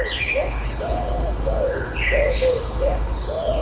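A pigeon cooing: a steady run of short, low, rounded notes, with a few fainter, higher songbird calls.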